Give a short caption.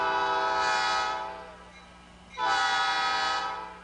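Georgia Southwestern diesel locomotive horn blowing three blasts.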